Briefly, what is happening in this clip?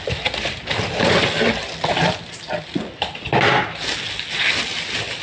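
Cardboard box and plastic packaging handled during the unboxing of a keyboard: irregular scraping, tapping and crinkling.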